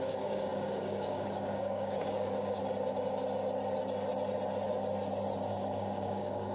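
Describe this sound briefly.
GDM-06 electric food slicing machine running with a steady hum while chicken breast is fed through its cutting rollers.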